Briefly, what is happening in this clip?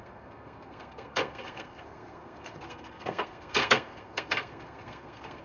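White plastic tube ring being pressed down onto the rim of a Solatube 750 DS metal tube, its tabs seating in the tube's notches.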